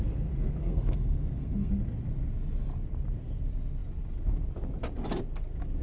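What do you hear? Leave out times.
Car cabin sound while driving slowly: a steady low engine and road rumble.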